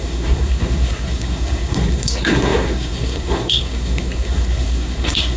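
Lush Over and Over bath bomb fizzing in bathwater: a faint fizz with three or four sharp watery plinks of bursting bubbles, over a low steady hum.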